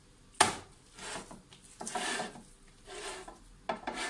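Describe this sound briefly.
Hands kneading minced chicken meat on a plate, pressing and beating it.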